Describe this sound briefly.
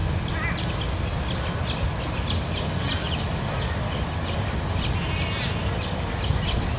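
Open-air field ambience: a steady low wind rumble on the microphone.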